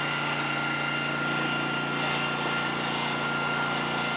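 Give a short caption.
Engine-driven hydraulic log splitter running steadily.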